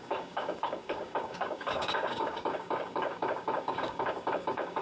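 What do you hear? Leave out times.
Roller coaster car climbing the lift hill.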